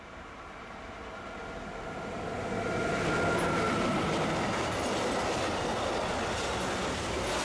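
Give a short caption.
A long train approaching and passing close by.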